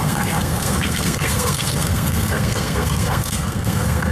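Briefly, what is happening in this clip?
Yellow Labrador puppies sniffing and pushing through tall grass: scattered crackles and rustling, with a few brief, short puppy noises.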